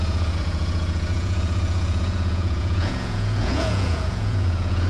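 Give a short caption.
Royal Enfield Interceptor 650's parallel-twin engine idling steadily.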